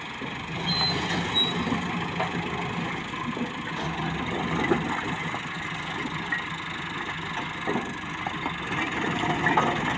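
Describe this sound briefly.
Massey Ferguson 385 tractor's diesel engine running at raised revs to drive the hydraulic tipping of a loaded brick trolley, with a few clattering knocks as the bricks slide off.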